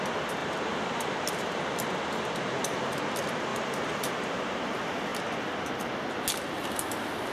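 Steady rushing of a mountain river in the gorge below, with a few faint, sharp clicks, one a little louder about six and a half seconds in.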